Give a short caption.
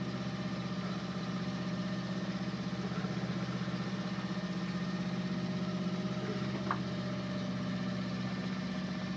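A yacht's inboard engine heard inside the cabin, running at a steady pitch, with water rushing along the hull.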